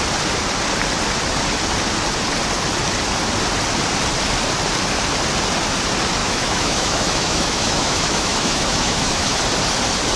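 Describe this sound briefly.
Water pouring over a concrete weir into a churning whitewater pool, a steady, hissing rush.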